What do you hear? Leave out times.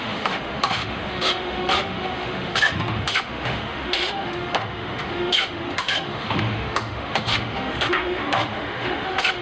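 Long metal spoon stirring squid adobo in a steel wok, clinking and scraping against the pan again and again over the steady sizzle of the simmering sauce.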